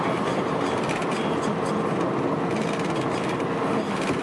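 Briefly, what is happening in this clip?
Steady road noise inside a moving taxi's cabin at freeway speed: tyres and engine running with a faint steady hum and scattered light clicks and rattles.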